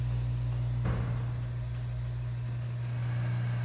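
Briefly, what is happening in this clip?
Bifold hangar door opening on its lift cables, its drive motor humming steadily with a low tone.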